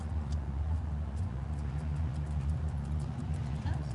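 A small dog's claws ticking irregularly on concrete as it walks, over a steady low rumble.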